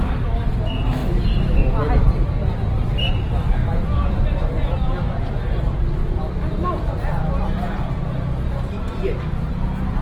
Shatian Rd., Shalu Dist., Taichung City - Walking on the road
Firecrackers and fireworks, Traffic sound, Baishatun Matsu Pilgrimage Procession
Taichung City, Taiwan